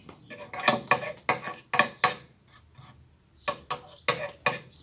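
Hard objects clacking against each other: a quick cluster of about five sharp clacks about a second in, then four more near the end.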